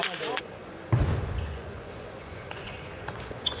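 Celluloid-type plastic table tennis ball bouncing with sharp clicks, twice within the first second, after the point ends. A dull thump follows about a second in, then a few faint ball taps near the end.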